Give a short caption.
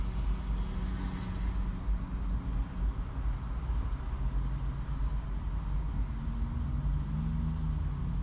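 Vehicle engine idling steadily with a low rumble.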